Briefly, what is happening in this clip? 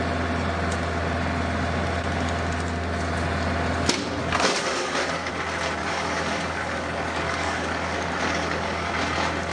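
Tractor-mounted, PTO-driven Frontier WC1105 wood chipper running steadily on a John Deere 2038R compact tractor's diesel engine, with crackling, splintering bursts as limbs are fed in and chipped.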